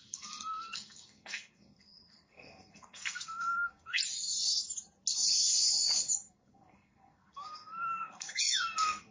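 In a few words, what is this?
monkey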